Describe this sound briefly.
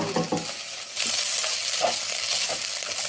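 Rice stir-frying in a pot: a steady sizzle with the scrape and tap of a wooden spatula stirring.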